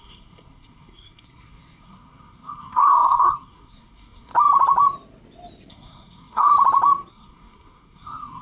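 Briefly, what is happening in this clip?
Zebra dove (perkutut) calling.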